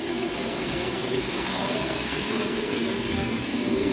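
N-scale model of a BB304 locomotive, fitted with a European-made motor, running at full controller speed: a steady motor whir with the wheels running on the rails.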